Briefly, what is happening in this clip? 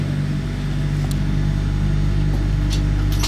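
GE GEnx-1B turbofan on a Boeing 787-9 starting up, heard from inside the cabin as a steady low rumble that swells slightly.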